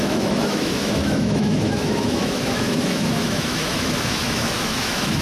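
Simulated rainstorm in an indoor rainforest exhibit: thunder rumbling and swelling over a steady hiss of falling rain.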